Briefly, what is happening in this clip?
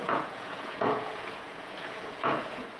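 Wooden spatula stirring and scraping courgette curry in a stone-coated nonstick pan over a low sizzle, with three sharper knocks of the spatula against the pan.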